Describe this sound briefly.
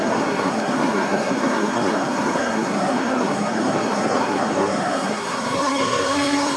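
Large Pama boring and milling machine running: a steady mechanical noise with several steady tones.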